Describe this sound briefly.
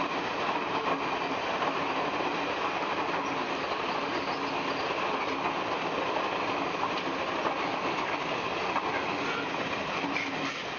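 A WDP-4D diesel locomotive, with an EMD two-stroke engine, passes at speed.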